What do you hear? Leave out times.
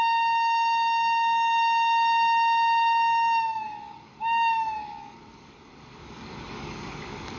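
Indian Railways electric locomotive air horn sounding three blasts, short, long and short, each sagging in pitch as it dies away. After the last blast comes the steady low rumble of a moving goods train.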